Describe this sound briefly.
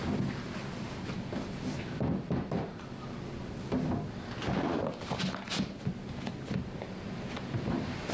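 Hands rounding small pieces of dough on a floured stainless-steel bench: dough scuffing and patting on the metal.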